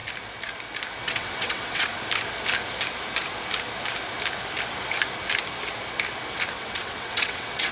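Pork spare ribs sizzling in hot oil in a stainless steel pot as they sear, a steady sizzle broken by irregular crackles and pops, a few each second.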